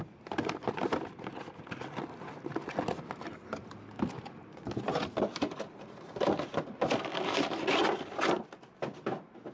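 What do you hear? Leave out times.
Shrink-wrapped cardboard mini-boxes of trading cards being taken out of their display box and set down on a table: irregular rustling, scraping and knocks.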